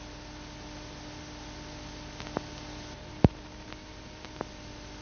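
Steady hiss with a faint low hum from a camcorder recording while its lens is covered, broken by a few sharp clicks, the loudest about three and a half seconds in.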